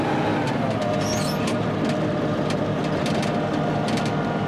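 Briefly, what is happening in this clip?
John Deere 6410 tractor's diesel engine running steadily under load while pulling a John Deere 535 round baler in the field, heard from inside the cab.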